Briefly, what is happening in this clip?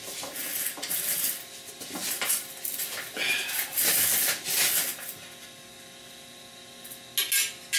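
Locking C-clamps and a sheet-metal patch piece clinking, scraping and clattering on a workbench as the piece is clamped down.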